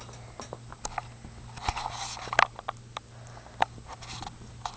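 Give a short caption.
Chihuahua puppy eating wet canned food from a bowl.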